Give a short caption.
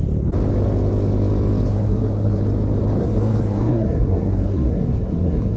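Motorcycle engine running steadily under way, with wind noise on the microphone.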